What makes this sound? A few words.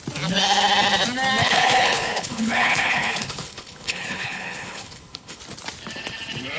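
sheep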